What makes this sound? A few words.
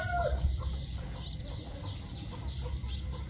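rooster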